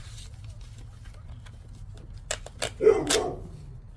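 A dog barks briefly, loudly, about three seconds in. Just before it come a few sharp clicks from scratch-off tickets being handled on a wooden table.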